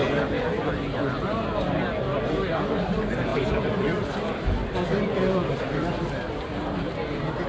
Calle de Fray Ceferino González, Madrid, Spain - Rastro field recording
Rastro Field recording ( Organillo included, typ. traditional tune)
Zoomh1+Soundman – OKM II Classic Studio Binaural